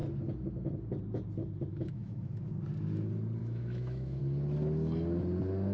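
Remapped VW Golf R Mk7's turbocharged 2.0 TSI four-cylinder, heard from inside the cabin, popping and crackling through the exhaust on the overrun (tuned-in pops and bangs) for the first few seconds. The engine note then rises steadily as the car accelerates.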